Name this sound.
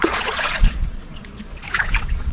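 wading water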